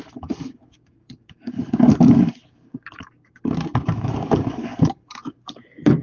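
Cardboard box being opened and handled: scraping and rustling of cardboard in several bursts, the longest around two seconds in and from about four to five seconds in.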